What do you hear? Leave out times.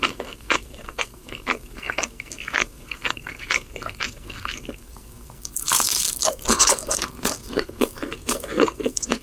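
Close-miked crunchy biting and chewing of ramen pizza, a crisp instant-noodle crust topped with melted cheese. The crunching is dense and irregular.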